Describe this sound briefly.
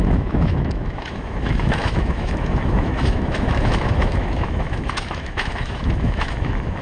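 Heavy wind buffeting on a helmet-mounted camera's microphone during a fast downhill mountain-bike descent.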